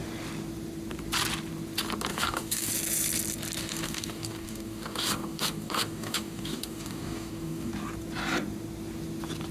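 Soft plastic squeeze bottle being handled and squeezed by hand: quiet crinkling with a run of sharp crackles and clicks, over a faint steady hum.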